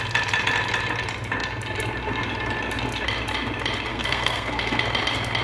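Many glass marbles rolling one after another down a wooden marble run's wavy grooved slopes, a continuous dense rattle of small clicks as they knock against the wood and each other, with a faint ringing.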